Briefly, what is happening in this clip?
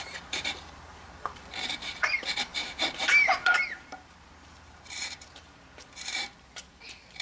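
A small hand blade scraping and cutting notches into a wooden bow-drill hearth board.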